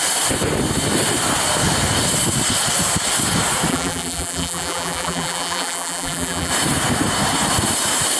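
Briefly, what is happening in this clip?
Peppercorn A1 Pacific steam locomotive 60163 Tornado in steam.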